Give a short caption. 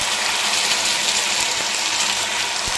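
Raw, just-washed chicken pieces sizzling in hot mustard oil in a kadai, a steady hiss with a few light taps of the spatula.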